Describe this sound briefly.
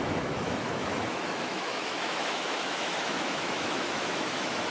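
A mountain stream running high with spring flow: a steady rush of water.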